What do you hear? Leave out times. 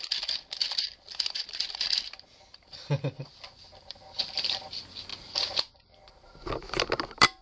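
Small electric motor and drivetrain of a toy RC buggy whirring in bursts as the newly paired controller drives it, its wheels spinning.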